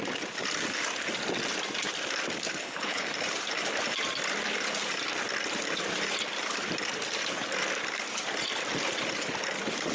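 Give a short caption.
A small open boat moving through choppy water: water splashing and slapping at the hull, with wind on the microphone and irregular clicks and rattles from the boat's fittings.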